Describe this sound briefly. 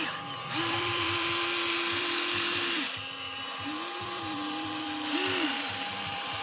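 Huina 1594 remote-control excavator's electric motors whining in short stretches that start and stop over and over, each run gliding up and down in pitch at its ends, as the boom, arm and bucket dig into dirt.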